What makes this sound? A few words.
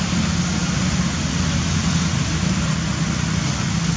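vehicle engine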